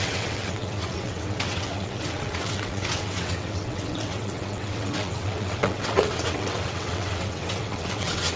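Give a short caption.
Cardboard and packing material rustling and clicking as a shipping box of fish is unpacked by hand, over a steady low hum with trickling water from aquarium equipment.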